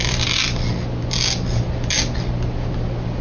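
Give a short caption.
Scissors snipping through a sheet of clear Duralar polyester film.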